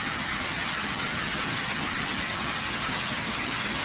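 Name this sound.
running water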